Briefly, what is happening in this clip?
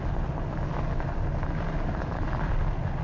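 Wind buffeting the microphone of a camera on a moving bicycle: a steady low rumble with a hiss above it.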